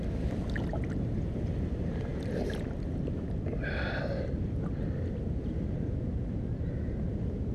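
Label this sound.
river water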